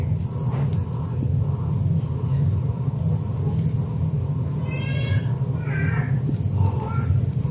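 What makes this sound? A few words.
room hum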